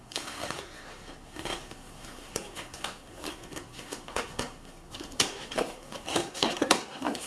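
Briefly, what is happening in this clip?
Clear plastic lid crackling and snapping as it is pressed onto a black plastic takeout container.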